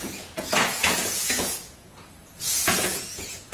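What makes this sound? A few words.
robot servo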